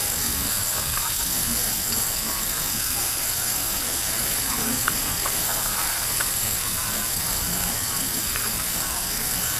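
Steady low wind rumble on the microphone by open water, with a few faint, short, higher sounds scattered through.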